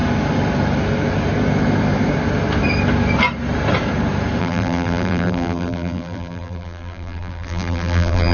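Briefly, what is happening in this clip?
Fermec 860 backhoe loader's diesel engine running steadily while the hydraulic backhoe arm is worked.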